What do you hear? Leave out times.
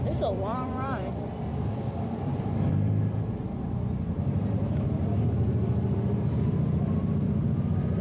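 Inside a New Flyer XD40 diesel transit bus under way: steady drone of the diesel engine and drivetrain with road noise.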